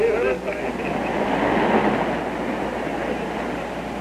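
Streetcar running along the tracks, a rumbling noise that swells to its loudest about two seconds in and then fades away.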